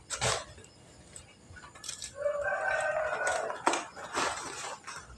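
A chicken calling: one drawn-out, pitched call about two seconds in. Around it come a few sharp taps and knocks from food boxes being handled on a wooden table.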